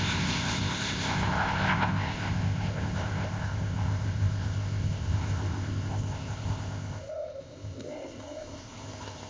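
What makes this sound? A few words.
car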